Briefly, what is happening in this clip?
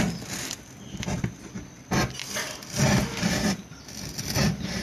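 Craft knife blade stabbing into corrugated cardboard and sawing back and forth through it: a run of irregular scraping, rasping strokes.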